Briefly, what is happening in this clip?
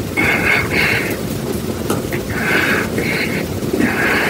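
A woman's breathy, audible breathing.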